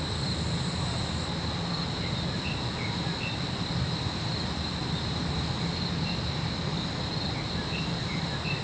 水上巷, 南投桃米里, Taiwan - Early morning
Early morning, Bird sounds, Insect sounds
Zoom H2n MS+XY